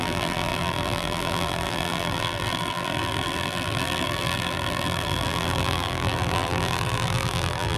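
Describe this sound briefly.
Tractor diesel engine running steadily under load while pulling a plough through frozen, snow-covered soil, its pitch rising and dipping slightly as the load changes.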